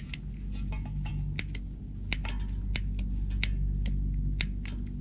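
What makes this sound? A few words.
piezo igniter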